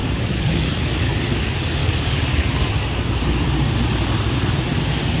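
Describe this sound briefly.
Street traffic: motorcycles and cars passing on the road, a steady low rumble.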